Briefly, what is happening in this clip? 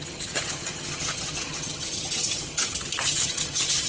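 Fish seasoning shaken from a shaker bottle over raw tilapia fillets on a foil-lined tray.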